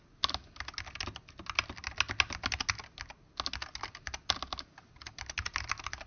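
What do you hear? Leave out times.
Fast typing on a custom 60% keyboard with vintage SKCM salmon Alps switches, dry-lubed, under AEK-II keycaps in a plastic GH60 case. Rapid runs of key clicks come in bursts with short pauses.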